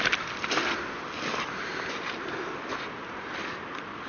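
Walking boots crunching through slushy snow and icy mud, footsteps at a steady walking pace.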